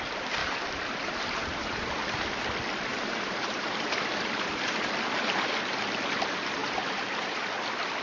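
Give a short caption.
Shallow woodland stream running steadily over its stony bed, an even rushing of water.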